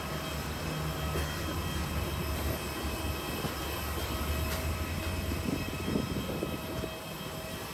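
Steady low engine drone with several high, steady whining tones over it, the mixed engine noise of an airport apron.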